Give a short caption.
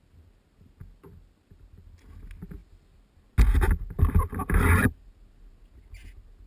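A fish thrashing in a landing net against a kayak's side.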